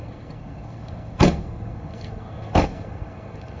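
Two sharp slams about a second and a half apart, the first louder: a motorhome's hinged exterior storage compartment door, the battery bay door, being shut.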